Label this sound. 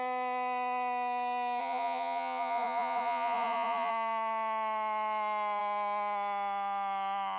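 announcer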